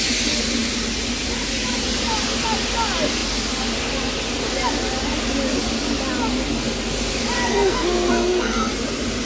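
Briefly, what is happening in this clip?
A4 Pacific steam locomotive 60007 Sir Nigel Gresley standing at the platform, hissing steam.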